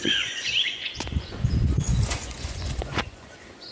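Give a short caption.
Wild birds chirping and calling in forest.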